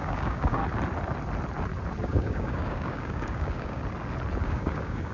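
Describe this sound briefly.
Vehicle tyres rolling along a gravel road: a steady low rumble with scattered small ticks from the stones.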